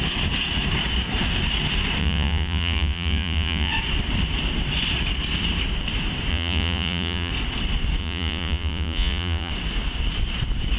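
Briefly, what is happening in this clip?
A long rake of bulk cement tank wagons rolling past, steel wheels clicking over rail joints and pointwork, with a steady high-pitched wheel squeal throughout.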